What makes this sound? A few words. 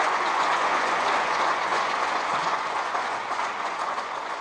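applause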